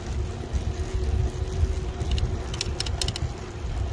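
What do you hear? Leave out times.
Wind rumbling on the microphone of a moving electric bike, with a steady faint hum from its motor and a few short sharp ticks scattered through.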